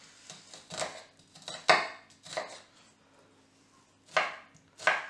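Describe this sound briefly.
Kitchen knife chopping a garlic clove on a wooden chopping board: sharp, uneven knocks of the blade against the wood.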